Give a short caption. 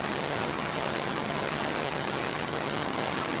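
Small river waterfall: water pouring over a rocky ledge and running over the stones below, a steady, even rush with no breaks.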